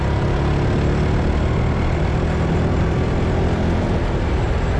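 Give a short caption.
Go-kart engine running hard.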